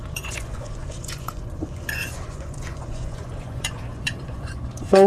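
Scattered light clinks and taps of a plate and its contents being handled while eating, over a steady low hum. A short spoken word comes near the end.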